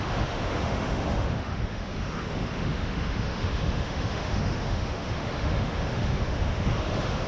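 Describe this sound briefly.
Ocean surf breaking and washing up a sandy beach in a steady rush, with wind buffeting the microphone in a low rumble.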